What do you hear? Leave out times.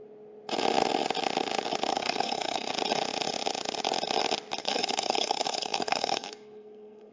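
Wire-fed MIG (gas metal arc) welder running an arc.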